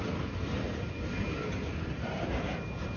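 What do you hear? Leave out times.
Freight train cars rolling past at close range: a steady rumble of steel wheels on the rails.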